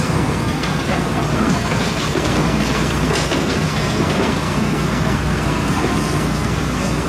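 Caterpillar excavator's diesel engine running with a steady low hum, with a few faint clicks over it.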